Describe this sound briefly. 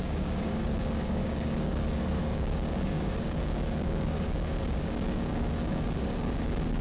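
Citroën Dyane 6's small air-cooled flat-twin engine running loud and flat out at motorway speed, heard from inside the cabin. Its steady drone creeps slowly up in pitch as the car gains speed from about 100 to 130 km/h, near its top speed.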